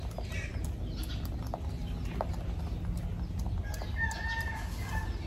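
A macaque's fingers picking through a man's hair close to the microphone: soft rustling with a few small clicks, over a steady low rumble. A chicken calls in the background about three and a half seconds in.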